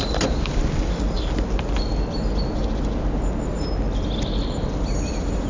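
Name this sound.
birds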